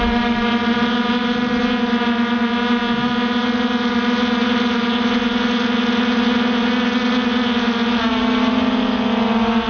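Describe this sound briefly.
Thunder Tiger Ghost+ quadcopter's four brushless motors and 11-inch propellers hovering overhead, a steady many-toned buzz.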